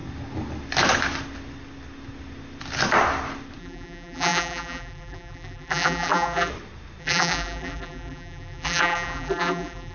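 Kitchen knife thinly slicing leeks on a cutting board: about nine crisp cuts, irregularly spaced a second or two apart.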